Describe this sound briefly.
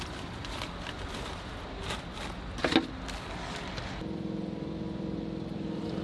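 Deep-frying oil sizzling at a street-food stall.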